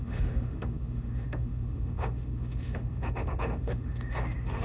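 Erasable gel pen writing on lined notebook paper: faint, irregular pen strokes.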